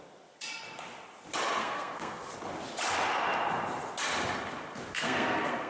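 Badminton rally: about five sharp racket hits on the shuttlecock, roughly a second apart, each ringing on in the echo of a large gym hall.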